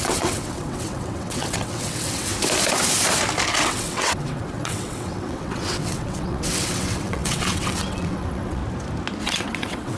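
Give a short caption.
Hand-cleaning noises on a black metal mesh storage cart.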